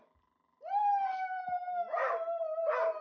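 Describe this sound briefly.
Dog howling: a series of long howls, each sliding down in pitch, with short gaps between them.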